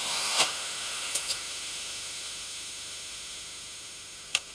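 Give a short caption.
Gas brazing torch burning with a steady hiss while hard-soldering a copper tube joint.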